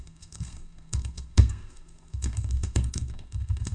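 Typing on a computer keyboard in short quick runs of keystrokes, with one sharper key strike about one and a half seconds in.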